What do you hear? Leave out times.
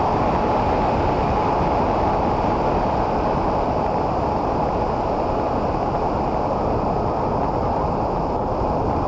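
Onboard audio of an S800 flying wing in flight: a steady rush of air over the airframe and microphone, with the electric motor and propeller holding a steady high hum.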